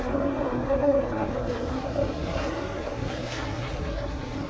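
Wind buffeting the microphone over choppy water, with a steady, unchanging hum underneath.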